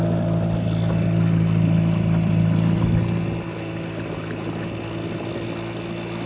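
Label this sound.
diesel engine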